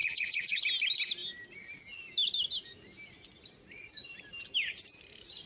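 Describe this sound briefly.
Songbirds singing.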